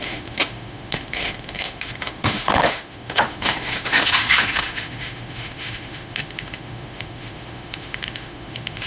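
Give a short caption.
Cardstock being handled and pressed down onto a card base: paper sliding and rustling with scattered light taps and scrapes.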